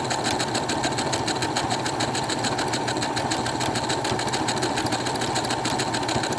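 Brother electric sewing machine running steadily, its needle stitching at a fast, even rate.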